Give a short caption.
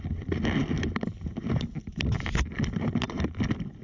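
Dirt bike engine running unevenly, the throttle opening and closing, with many short knocks and clatter from the bike bouncing over rough single-track trail.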